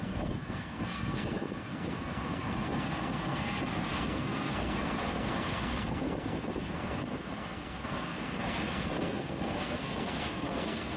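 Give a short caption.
TasRail TR-class diesel-electric freight locomotives approaching and passing.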